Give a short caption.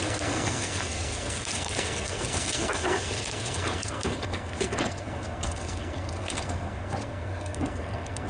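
Handling noises at a workbench.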